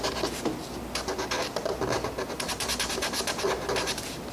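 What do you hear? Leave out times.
Felt-tip marker scratching on paper in quick back-and-forth strokes as it fills in small shapes, in short runs with brief pauses.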